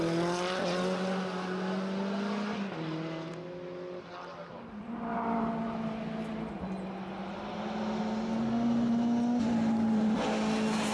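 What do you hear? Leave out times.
Hill-climb race car engine at high revs, its pitch falling and rising as the driver shifts and lifts through the corners.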